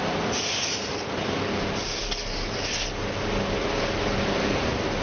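Hot steel blade hissing as a blacksmith quenches it in a pot of cold water: two bursts of sizzling, about half a second in and again at about two seconds, each lasting about a second.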